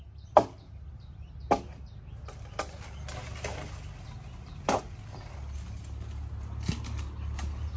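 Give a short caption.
Axe chopping into a dead jackfruit trunk: six sharp blows.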